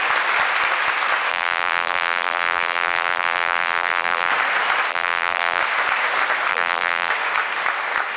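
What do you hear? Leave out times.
A large audience applauding steadily.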